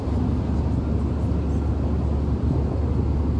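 Steady low droning rumble of an airliner in flight, heard from inside the passenger cabin: engine and airflow noise.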